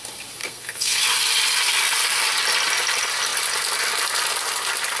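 An egg dropped into hot oil with browned garlic in a skillet: a couple of small clicks, then about a second in a loud sizzle starts as the egg hits the oil and keeps frying steadily.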